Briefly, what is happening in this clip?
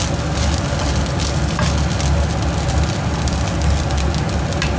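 Fried rice stir-fried in a nonstick frying pan: a steady low sizzle over a low hum, broken by irregular scrapes and taps of a metal spatula against the pan.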